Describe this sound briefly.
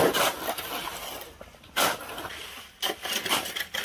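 Steel shovels scraping and scooping through damp concrete mix on bare ground, gravel grating against the blades in quick, irregular strokes.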